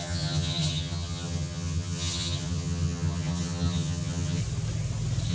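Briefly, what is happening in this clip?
Outdoor background: a steady low hum.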